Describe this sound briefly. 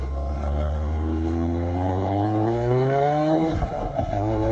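Ford Focus RS Mk3's turbocharged 2.3-litre four-cylinder heard at the tailpipe while driving: the engine revs up and down with a run of sharp pops and crackles from the exhaust.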